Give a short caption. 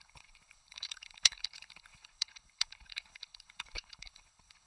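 Raindrops striking a waterproof action-camera housing in heavy rain.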